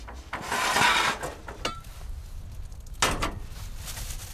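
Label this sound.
campfire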